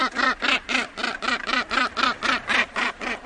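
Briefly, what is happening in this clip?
Northern gannets calling at a breeding colony.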